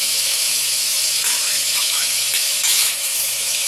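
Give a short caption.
Sliced bell peppers and red onion sizzling steadily in hot oil in a steel pan with browned chicken pieces, being stir-fried.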